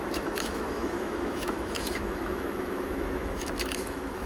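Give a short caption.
Knife cutting up a silver carp for bait, with scattered short clicks and scrapes of the blade against the fish and board.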